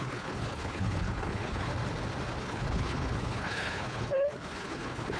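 Heavy rain pattering on the roof and windows of a parked car, over a steady low rumble. About four seconds in comes a woman's short, loud, high-pitched squeal of disgust, and a couple more short squeaky cries follow near the end.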